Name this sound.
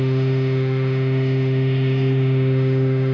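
ship whistle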